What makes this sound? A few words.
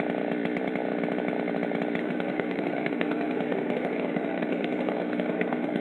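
chainsaw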